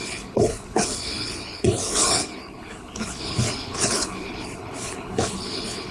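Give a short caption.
A spoon scraping and knocking against a stainless steel bowl while stirring cooked lentils into flour.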